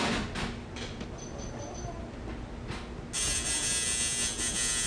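Electric tattoo machine buzzing steadily in a burst of about two seconds near the end. A loud knock comes right at the start.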